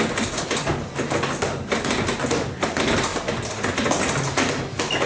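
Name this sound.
punching pads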